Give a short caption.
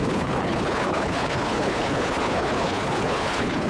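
Loud wind rushing over a helmet camera's microphone in skydiving freefall.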